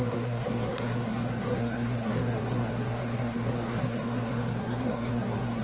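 Panasonic 1 HP window-type air conditioner running on cool, its compressor and fan motor humming steadily, with a low hum that pulses about three times a second and a faint click about half a second in. Both now run after the failed dual run capacitor, which had left them only humming without starting, was replaced.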